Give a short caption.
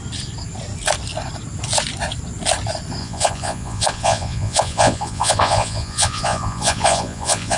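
A cleaver chopping leek on a thick wooden chopping board: sharp knocks of the blade striking the wood.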